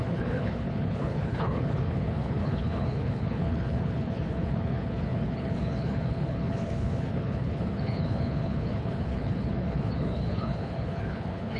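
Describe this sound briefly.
Machinery of the self-unloading lake freighter Algoma Transport running alongside the wharf: a steady low rumble with a constant hum.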